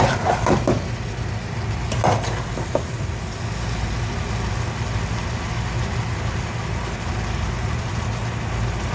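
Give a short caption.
Metal spoon stirring kangkong and pork in a metal cooking pot, clinking and scraping against the pot several times, sometimes in quick runs.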